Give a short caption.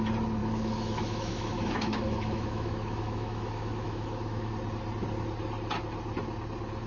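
JCB backhoe loader's diesel engine running loud and steady under load.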